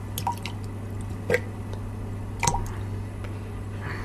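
Water dripping: three slow drops about a second apart, over a low steady hum.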